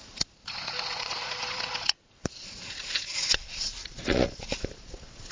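Rustling and crackling noise on a handheld camera's microphone, broken by sharp clicks and brief dropouts about half a second and about one and a half seconds in.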